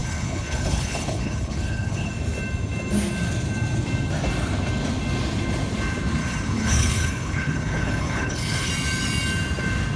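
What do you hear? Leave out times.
Double-stack intermodal freight train's container cars rolling past: a steady rumble of wheels on rail.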